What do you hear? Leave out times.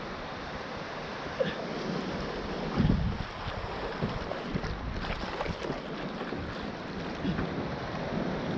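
Sea water sloshing around the raft and surf breaking on the reef, with wind buffeting the microphone. A few small knocks stand out now and then.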